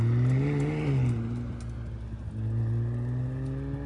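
McLaren 600LT's twin-turbo V8 pulling away under throttle: the engine note rises, drops about a second in at an upshift, then climbs again in the next gear.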